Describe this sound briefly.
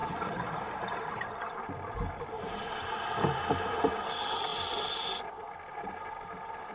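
Scuba diver breathing through a regulator underwater.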